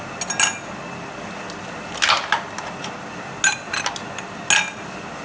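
Ice cubes dropped one at a time into two glass tumblers, clinking against the glass. About five sharp clinks, spaced a second or so apart, the loudest about two seconds in.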